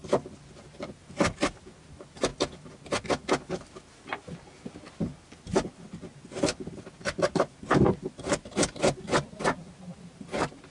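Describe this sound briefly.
Kitchen knife slicing carrots into long strips on a wooden cutting board.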